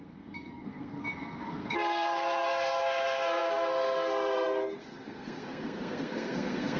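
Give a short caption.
BNSF freight train approaching, growing louder.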